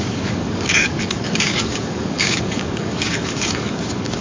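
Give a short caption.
Small scissors snipping notches into dried lontar palm leaf (ental), with quick, irregular clusters of crisp snips.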